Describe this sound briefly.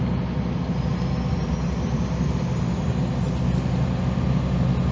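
Inside a 2001 Gillig Phantom transit bus.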